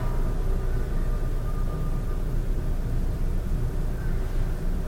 Mackintosh-Corry Hall, University Ave, Kingston, ON, Canada - Metal shelf in room E318, played by wind drafts
Recording of metal shelf in office, sounded by wind draft from open window. Edirol R-09.
29 June, 12:48